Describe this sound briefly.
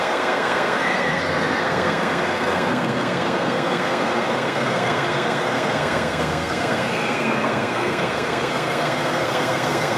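Manchester Metrolink M5000 trams running through the tram station: a steady rumble of steel wheels on the rails, with a few brief faint wheel squeals.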